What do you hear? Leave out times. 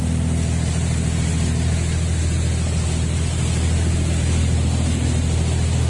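Ferry bumboat's engine running steadily while under way, a low, even drone, with wind buffeting the microphone.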